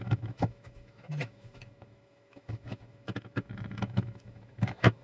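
Scattered small clicks and light knocks of hands handling a Tooltop ET8134 multimeter's plastic case, working at its battery cover.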